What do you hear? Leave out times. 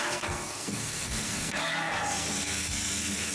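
Diced steak sizzling on a hot steel Camp Chef flat-top griddle under a steady hiss.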